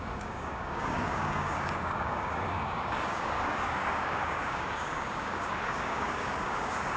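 Steady road-traffic noise from passing cars.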